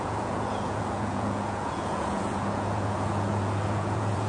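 A steady low hum under outdoor background noise, with a faint high-pitched buzz that comes and goes a few times.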